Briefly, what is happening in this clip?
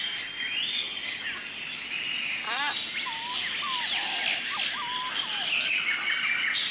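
Wild birds chirping and whistling in short overlapping calls and falling phrases, over a steady high-pitched tone.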